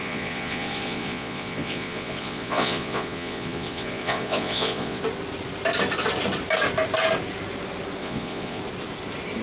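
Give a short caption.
Chinese eggplant frying in hot oil in a frying pan, a steady soft sizzle.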